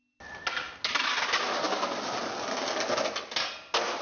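Skateboard rolling loudly over concrete after a brief silence, with sharp clacks of the board. The sharpest clack, near the end, is the board landing a trick.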